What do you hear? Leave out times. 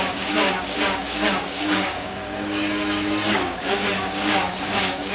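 Mini CP micro collective-pitch RC helicopter with brushless main and tail motors hovering.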